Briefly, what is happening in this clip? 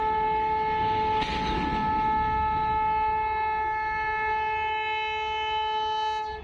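Vande Bharat Express train set sounding its horn as it approaches at speed, with a rumble underneath. The horn gives one steady pitched note, in long blasts.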